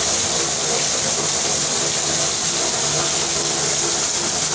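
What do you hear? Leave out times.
Heavy rain pouring steadily, with water streaming off the roof edge and splashing into puddles on the flooded patio. A faint steady hum runs underneath.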